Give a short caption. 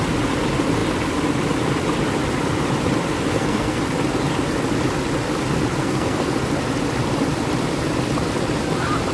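Water flowing steadily in a stream, an even rushing without breaks.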